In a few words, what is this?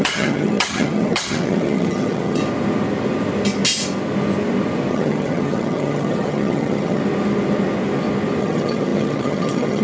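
hammer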